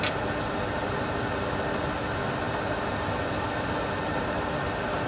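Steady cockpit noise of a Boeing 737 Classic full flight simulator in the climb: an even rush of simulated engine and airflow noise with a faint constant hum. A few sharp clicks sound in the first half second.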